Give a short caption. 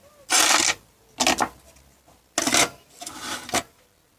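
Circuit boards and tweezers handled on a wooden workbench.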